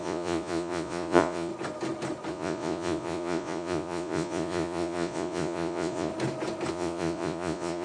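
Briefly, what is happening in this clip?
YOKO portable computerized embroidery machine stitching, its needle running in a rapid, even rhythm with a whine that steps up and down in pitch as the hoop moves.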